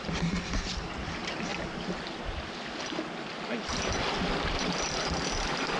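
Rushing river water with wind buffeting the microphone, as an uneven low rumble under a steady wash. It gets louder about three and a half seconds in.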